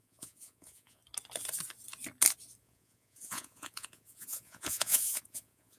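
Basketball trading cards slid and flicked against each other in the hands: irregular short dry swishes and scrapes.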